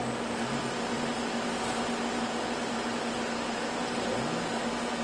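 Steady whirring of lab equipment cooling fans: an even hiss with a constant low hum underneath.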